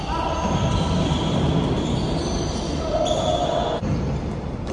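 Basketball shoes squeaking on a court: several short, high squeals at different pitches over a steady background din of play.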